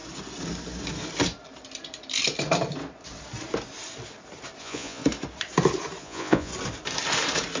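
Box cutter slitting packing tape on a cardboard box, then the cardboard flaps being opened and crumpled kraft packing paper rustling, with scattered knocks of the cardboard.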